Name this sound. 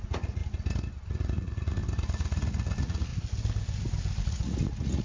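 motorcycle engine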